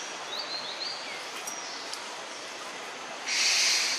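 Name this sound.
rustling leaves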